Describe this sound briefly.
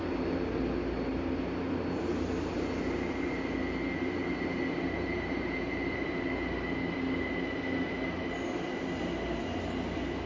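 São Paulo Metro J- and L-series trains moving through an underground station: a continuous rumble of the cars running along the platform.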